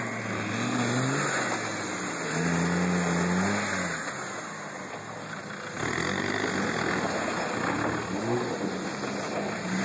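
Land Rover Defender's engine revving up and down under load as it climbs a steep muddy slope, with a dense noise of tyres churning through the mud.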